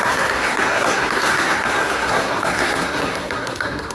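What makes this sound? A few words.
applause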